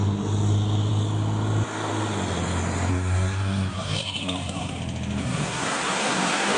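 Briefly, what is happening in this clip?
Aerial ladder fire truck's diesel engine running as the truck drives over a raised speed table and past, the engine note rising and falling as it passes.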